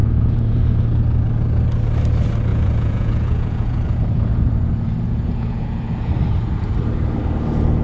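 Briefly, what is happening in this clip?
Engine idling steadily with a low, even hum, likely farm machinery, with a few light knocks as plastic plug trays of strawberry plants are handled.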